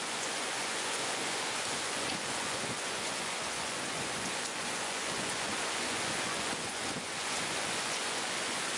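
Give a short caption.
Heavy rain pouring down in a steady, dense hiss.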